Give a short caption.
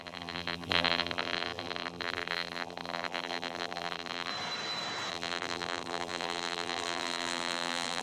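Boeing 727-021's three Pratt & Whitney JT8D turbofans passing low overhead on landing approach: a loud jet roar with a high whine that slowly falls in pitch.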